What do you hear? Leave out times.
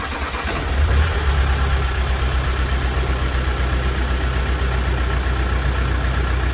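Volkswagen Crafter's freshly fitted 2.0 turbo-diesel engine starting up and running.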